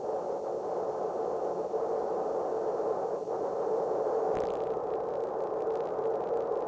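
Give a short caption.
Steady static hiss from an old videotape.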